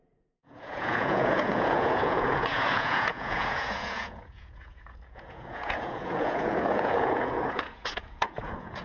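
Skateboard wheels rolling on concrete, loud twice over, then several sharp clacks of the board on concrete near the end as it pops off the stairs.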